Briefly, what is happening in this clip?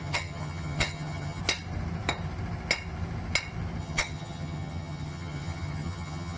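Hammer knocking on a freshly sand-cast metal pump impeller to clean off the moulding sand.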